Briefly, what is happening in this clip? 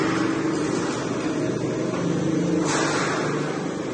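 Roll forming machine for rolling-shutter bottom sections running with a steady hum, its motor driving the forming rollers.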